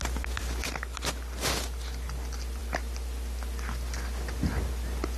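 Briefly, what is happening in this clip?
A puppy gnawing on a rolled rawhide bone.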